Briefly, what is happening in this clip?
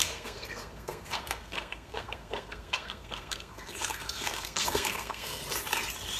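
Close-up eating sounds: a person biting and chewing a chewy piece of braised meat.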